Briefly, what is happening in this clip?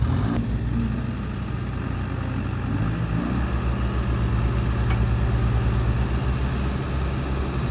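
Diesel engine of a small tipper truck running steadily at low revs.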